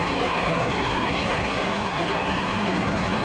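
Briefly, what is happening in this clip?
Double-stack container well cars and trailer flatcars of an intermodal freight train rolling past at close range: the steady, loud noise of steel wheels running on the rails.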